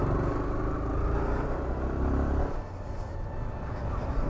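Sport motorcycle engine accelerating with a slowly rising pitch, then easing off with a short dip about two and a half seconds in, over steady road and wind noise.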